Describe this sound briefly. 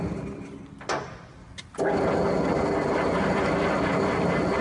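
Blanchard No. 11 rotary surface grinder running with its magnetic chuck turning: a steady machine hum with a few held tones.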